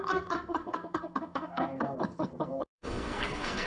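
A person laughing in rapid, even bursts that fade away before the end of the third second; after a cut, only a faint steady hiss.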